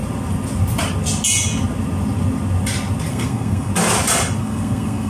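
Kitchen clatter: a few short knocks and clinks, about a second in, near three seconds, and loudest at about four seconds, over a steady low hum.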